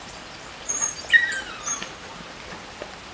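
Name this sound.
animal calls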